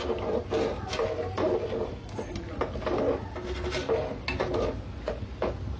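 Metal ladle stirring a thin coconut-milk masala in an aluminium pressure cooker: irregular light clicks and scrapes of the ladle against the pot, with the liquid swishing.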